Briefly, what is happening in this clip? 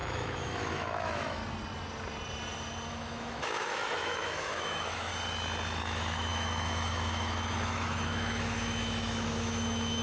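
Radio-controlled model helicopter flying: a high motor whine with rotor whoosh that swells and fades as it makes passes.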